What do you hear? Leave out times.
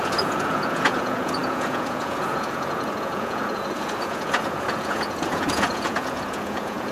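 Volvo FH truck driving on the road, heard from inside the cab as a steady engine and road drone.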